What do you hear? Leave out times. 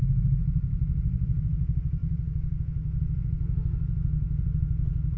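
Triumph Speed 400's single-cylinder engine running at low revs as the bike rolls slowly, a steady low pulsing with no revving.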